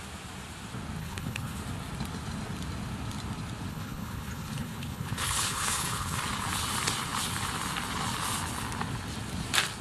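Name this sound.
campfire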